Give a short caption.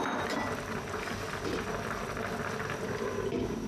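Sinigang broth bubbling at a steady boil in a pan.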